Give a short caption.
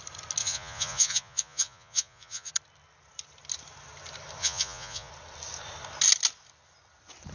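Brass 7.62x54R rifle cartridges clicking and clinking, irregularly, as they are pressed one by one into the magazine of a Mosin-Nagant 91/30 through its open bolt.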